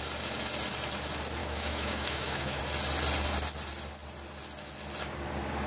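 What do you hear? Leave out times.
Arc welding.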